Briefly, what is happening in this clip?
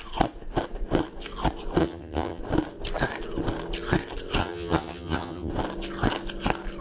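Close-miked crunching and chewing of matcha-dusted shaved ice and ice chunks, with quick crisp bites packed one after another.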